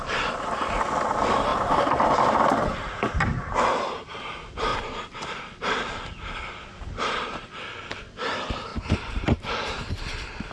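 Skateboard wheels rolling over rough concrete, a steady grinding rumble with sharp clacks as the wheels cross cracks and seams, heard through the board-mounted camera.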